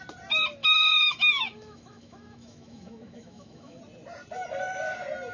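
Caged roosters crowing: a loud crow in three short broken pieces about half a second in, then a longer, quieter crow starting about four and a half seconds in.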